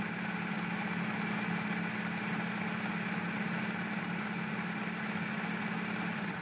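Countertop blender running steadily as it purées cucumber and lime. Near the end it is switched off and its motor whine falls away as it spins down.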